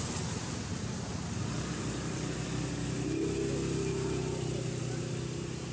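A motor vehicle's engine passes nearby. The low hum swells about three seconds in and then fades away.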